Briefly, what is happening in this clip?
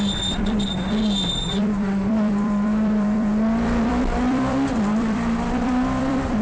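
Škoda Fabia Kit Car rally engine at full effort inside the cabin, holding high revs with quick dips and recoveries as the driver shifts gears. A few short, high-pitched tones cut through it several times.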